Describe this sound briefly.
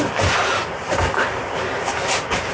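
Sneakers and gloved hands thudding and scuffing on a foam exercise mat during burpees: a quick, irregular run of soft knocks, a few of them louder thumps.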